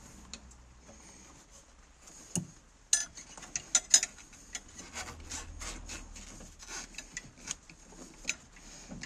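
Hand work on the intake hose connection at a VW T4 1.9 TD's EGR valve: a flat-blade screwdriver and metal hose clamp clicking and scraping at irregular intervals, with a cluster of sharper clicks about two and a half to four seconds in.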